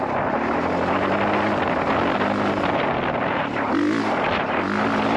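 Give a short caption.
Honda CRF450R's single-cylinder four-stroke engine running on a trail ride, its pitch rising and falling again and again as the throttle is worked, with wind buffeting the microphone.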